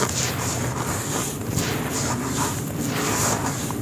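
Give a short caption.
Hands squishing wet mud and crumbling dry dirt clods in a plastic tub of muddy water: a run of small irregular crackles, crunches and squelches, with loose dirt pouring back into the tub.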